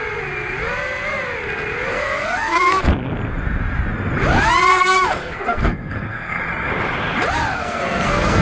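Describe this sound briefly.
FPV quadcopter's brushless motors spinning 5x4.8 three-blade propellers, their whine sweeping up and down in pitch with the throttle through repeated climbs and dives, with short rushes of wind noise.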